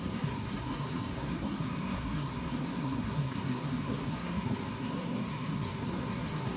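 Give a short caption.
80% gas furnace running with its burners lit: a steady rush of burner flame mixed with a fan hum.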